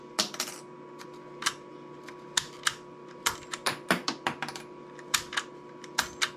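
Sharp, irregular clicks and clacks of a toy train mobile missile launcher's firing lever and mechanism being worked by hand, some twenty in all at uneven spacing.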